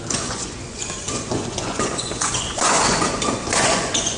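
Badminton rackets striking a shuttlecock in a doubles rally, echoing in a large hall: two sharp hits a little under a second apart in the middle, with fainter taps before them.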